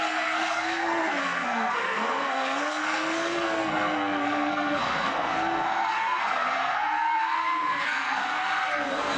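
A car drifting: the engine revving up and down while the tyres squeal, with a wavering pitch that dips and recovers several times before cutting off suddenly near the end.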